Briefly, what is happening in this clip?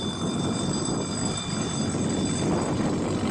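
Alan Keef 4wDH diesel-hydraulic narrow-gauge locomotive working a passenger train, its engine drone growing louder as the train approaches.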